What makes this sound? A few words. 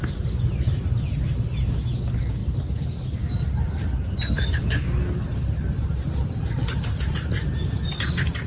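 rooster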